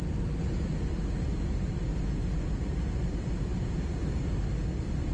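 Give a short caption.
Steady low rumble of cabin noise inside an Airbus A319-100 airliner in flight, from its engines and the airflow, with a faint steady hum.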